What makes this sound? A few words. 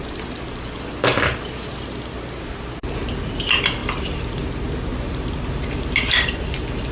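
dishes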